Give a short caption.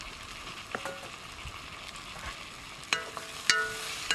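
Chopped vegetables sizzling in hot oil in a black iron wok, stirred with a metal ladle.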